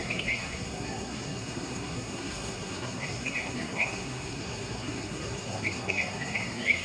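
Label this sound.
bulbul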